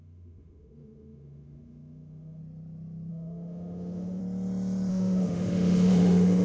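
Vehicle engine running, growing steadily louder over about six seconds with a slight rise in pitch, peaking near the end and then easing a little.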